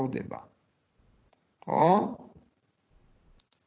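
A man's voice trails off, speaks one short phrase, and shortly before the end there are three quick, sharp clicks at the computer.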